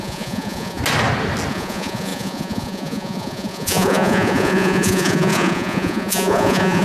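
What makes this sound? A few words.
drill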